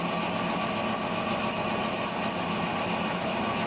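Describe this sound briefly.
CNC machine cutting grooves into a creper/shredder roller, its electric-motor-driven cutting head running steadily: an unchanging machine sound with several constant tones over a hiss.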